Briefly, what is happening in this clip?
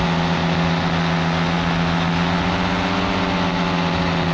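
Paramotor engine and propeller running steadily in flight, a constant drone.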